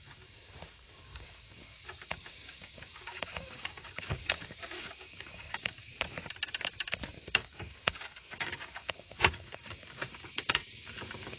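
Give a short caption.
Plastic trim tool prying at a Cadillac STS lower dashboard trim panel: irregular plastic clicks, creaks and knocks as the panel's retaining clips are worked loose.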